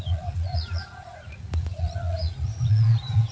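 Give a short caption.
Several birds chirping and calling in short, quick notes throughout, over a low, uneven rumble on the microphone, typical of wind buffeting it.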